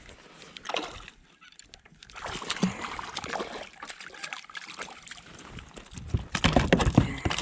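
Water splashing as a hooked fish is brought to the side of a plastic kayak, then, in the last few seconds, a burst of rapid slapping and knocking as the landed fish flaps on the kayak's deck.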